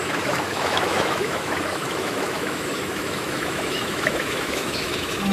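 Running water trickling steadily, like a shallow stream, with a few faint splashes. A low held tone comes in near the end.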